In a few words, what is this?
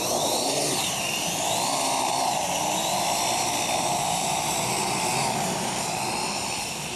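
drone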